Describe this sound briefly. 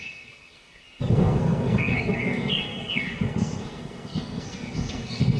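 A low rumble with many short, arching high chirps over it, like birds calling.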